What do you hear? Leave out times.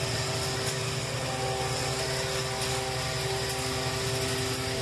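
Small geared electric motor of a toy walking robot running steadily, a whirring hum with held tones.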